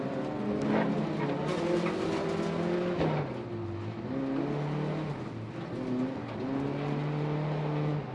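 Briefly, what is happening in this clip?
Folk-race car's engine heard from on board, revving hard and dropping back at each gear change several times over.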